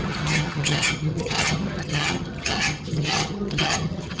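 A fork scraping and tearing through cooked beef tongue against a wooden cutting board, as the meat is shredded by hand: short rasping strokes, about two to three a second.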